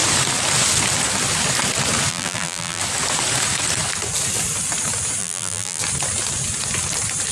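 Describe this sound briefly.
Light rain falling on the river and the leafy bank: a steady hiss scattered with many small ticks of drops, with a constant high-pitched drone.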